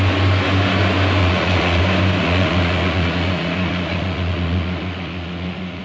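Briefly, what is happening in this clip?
Diesel multiple unit pulling out of a station, its underfloor diesel engines running with a steady low hum.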